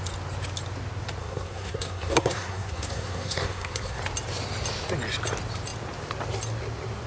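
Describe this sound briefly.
Metal horse-harness hardware, chains and buckles, jingling and clinking in scattered bursts as horses are hitched to a chuckwagon, over a steady low hum.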